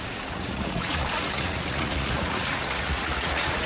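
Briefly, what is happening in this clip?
Wind buffeting the microphone over the splash and slap of choppy water against a hull.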